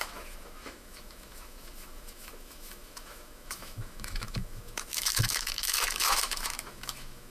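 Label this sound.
card pack wrapper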